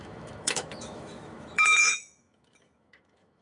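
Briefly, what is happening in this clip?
Chrome steel sockets and an extension clinking against each other and the concrete floor as they are fitted onto a ball joint press screw: a few sharp clicks.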